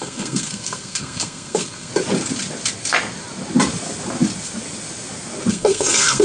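Kitchen knife cutting through an onion held in the hand, a scattered series of crisp cuts, with the chopped onion dropping into ghee in a metal pot; a brief sizzle and crackle about five and a half seconds in.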